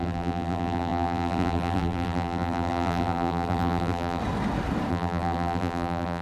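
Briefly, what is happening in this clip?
Trams running on street track.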